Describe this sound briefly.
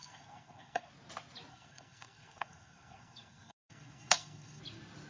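Meat cleaver chopping raw chicken on a round wooden chopping board.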